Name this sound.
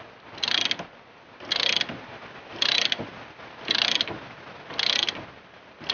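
ratchet wrench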